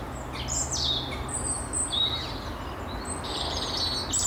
Leg O Mutton park (London) - Leg O Mutton park
Sony PCM D100. Leg O Mutton park near Thames path. Lots of birds including parakeet that live nearby. As it is London there is also some traffic in the background. Sonically interesting helicopter fly-by.